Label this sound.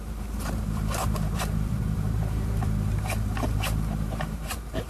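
bees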